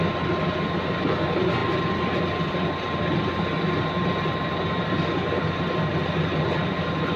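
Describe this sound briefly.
Automatic fabric rolling machine running steadily: a continuous mechanical clatter with a steady whine, broken by a few sharp clicks.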